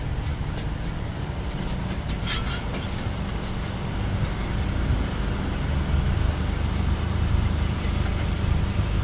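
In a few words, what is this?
background rumble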